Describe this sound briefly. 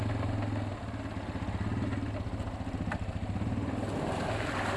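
Engine of a small off-road vehicle running steadily at an even pitch as it drives along a rough dirt track.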